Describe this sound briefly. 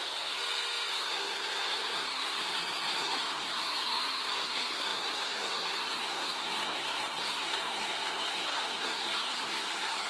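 Cordless 24-volt mini chainsaw cutting through a log: its electric motor and chain run steadily under load.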